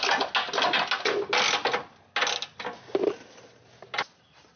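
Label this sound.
ratchet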